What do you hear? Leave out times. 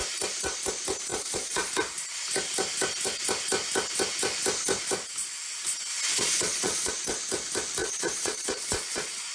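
Small air-driven Bulldog power hammer running.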